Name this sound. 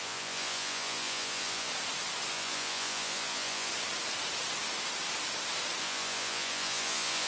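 rain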